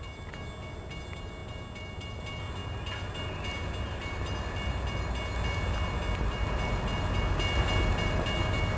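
An unseen train approaching on the line, its low rumble growing steadily louder, with steady high-pitched tones ringing over it that strengthen about two and a half seconds in and again near the end.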